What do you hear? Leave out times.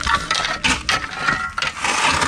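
Metal shovel scraping and digging into stony dirt and gravel in irregular strokes, with small stones rattling and clinking as they are scooped and tipped.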